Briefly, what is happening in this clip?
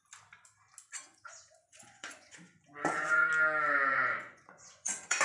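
Eating sounds: hands mixing and squeezing rice and curry on steel plates, with small wet clicks and clinks throughout.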